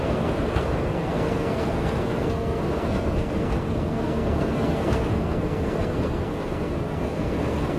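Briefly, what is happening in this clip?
Car driving uphill on a paved mountain road: steady engine drone over tyre and road rumble, with a few faint clicks.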